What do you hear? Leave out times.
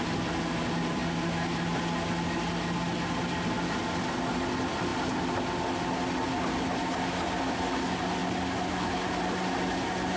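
First-series FS E656 'Caimano' electric locomotive, E656.030, accelerating with a train in tow, heard close up from the gangway of the coach behind it: the traction motors whine in several tones that slowly rise in pitch as speed builds, over a steady rumble of running gear.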